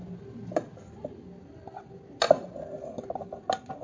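Wooden spatula scraping stir-fried oncom out of a non-stick wok into a rice cooker pot, with a few sharp knocks of spatula and pans against each other, the loudest about two and a half seconds in.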